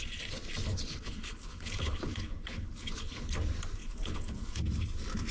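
Hands moving cables and fitting parts inside a boiler casing: scattered light clicks and rustling, with a few soft knocks.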